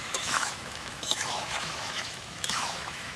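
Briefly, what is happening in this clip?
Sliced onions sizzling in mustard oil in a metal kadai.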